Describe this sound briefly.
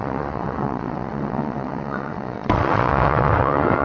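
Aerial firework shells bursting.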